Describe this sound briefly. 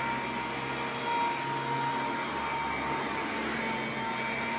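Sanitaire commercial upright vacuum cleaner running on carpet: a steady motor whine over a rush of air.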